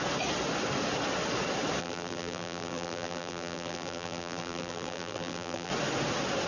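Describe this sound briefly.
Small waterfall pouring over mossy boulders into a mountain stream pool.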